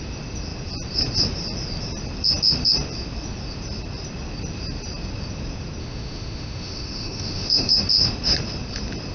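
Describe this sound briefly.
Crickets chirping at night: a steady high trill, with a closer, louder cricket giving short groups of three or four chirps a few times.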